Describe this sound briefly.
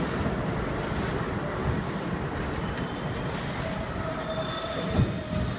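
R32 subway train pulling into the station, wheels and motors rumbling loudly, with a whine that falls in pitch as it slows.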